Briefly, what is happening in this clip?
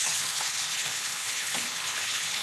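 Yogurt-marinated chicken pieces sizzling in oil in a nonstick frying pan while a wooden spatula stirs them, with scattered light knocks of the spatula against the pan.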